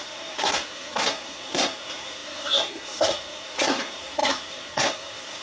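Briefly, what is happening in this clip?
A mallet with a white head striking wet poured acrylic paint on a tile, the hammer-pour technique that spreads the paint out.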